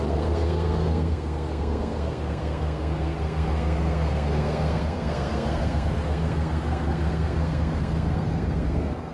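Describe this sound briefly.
A procession of large modern diesel tractors, including a Claas and a John Deere, driving past close by on a cobbled lane. Their engines run steadily, swelling and easing as each tractor goes by.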